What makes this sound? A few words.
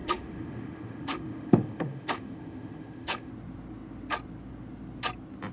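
clock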